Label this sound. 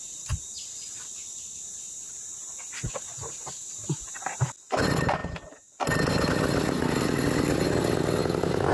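chainsaw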